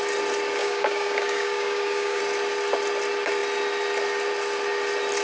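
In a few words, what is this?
shoe brush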